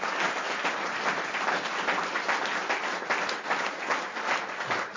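Audience applauding, a dense, steady clapping from a room full of people.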